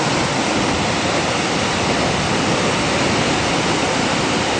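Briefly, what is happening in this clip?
Muddy floodwater rushing down a swollen river, a steady, even rush of turbulent water breaking over standing waves.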